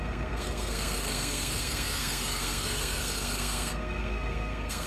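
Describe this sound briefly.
Benchtop lathe motor running with a steady whine while a hand-held turning gouge cuts the spinning cast-acrylic blank.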